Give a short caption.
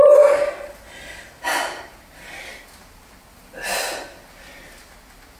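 A woman breathing out hard with each repetition of dumbbell squats to overhead press.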